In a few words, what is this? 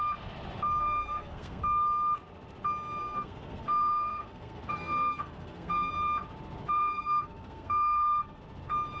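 reversing alarm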